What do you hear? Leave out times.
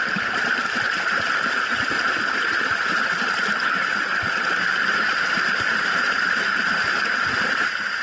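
Shallow stream water rushing and splashing over rocks, with the camera close to the water.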